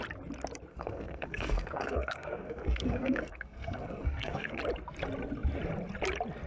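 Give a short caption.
Muddy water sloshing, gurgling and splashing right at the microphone as a person moves through it, with many small irregular splashes and knocks.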